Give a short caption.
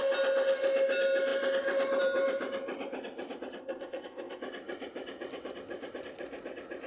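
G-scale garden railway train rolling along the track with a steady rhythmic clatter of wheels.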